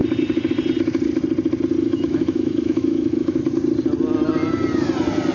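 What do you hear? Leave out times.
Quad bike (ATV) engine running steadily at an even speed, a close, fast-pulsing drone with no revving.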